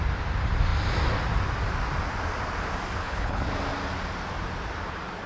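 Wind buffeting the microphone with a low rumble, under a broad rushing noise that swells about half a second in and then slowly fades.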